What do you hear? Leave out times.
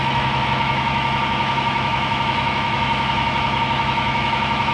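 Aerial ladder fire truck's diesel engine running steadily, powering the ladder as it is raised and extended, with a steady high-pitched whine over the engine.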